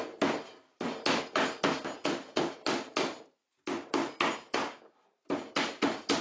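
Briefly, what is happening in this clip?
Rubber mallet rapidly tapping a Baltic birch plywood tabletop to seat it onto the legs.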